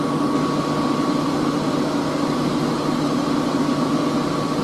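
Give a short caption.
Steady mechanical hum in a small room.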